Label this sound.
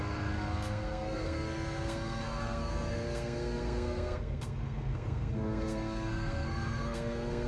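car engine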